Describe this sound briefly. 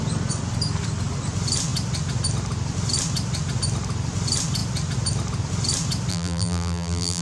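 Outdoor ambience.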